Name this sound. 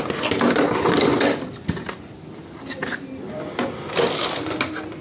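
plastic packaging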